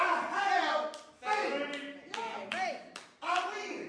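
A voice calling out with emphatic, swooping pitch, punctuated by several sharp hand claps at irregular intervals.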